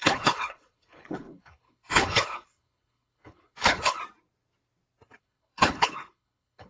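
A 16-gauge finish (trim) nailer firing four times, about two seconds apart, driving 2-inch nails through the outer edge of door casing into the wall framing. Fainter knocks of the tool being moved come between the shots.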